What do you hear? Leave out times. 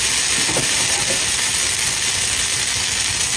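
A flour-and-water mixture poured into a hot frying pan of fried Spam and onions, sizzling loudly.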